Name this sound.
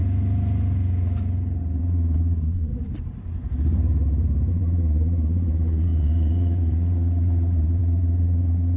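UTV engine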